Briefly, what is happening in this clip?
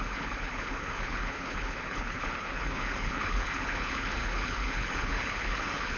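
Motorcycle riding at road speed, heard from a helmet-mounted camera.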